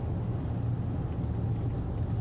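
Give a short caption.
Ram 1500 EcoDiesel's 3.0-litre turbo-diesel V6 running as the truck drives, heard from inside the cab as a steady low drone with road noise.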